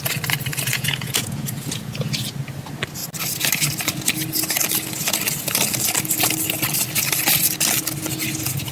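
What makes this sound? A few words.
scissors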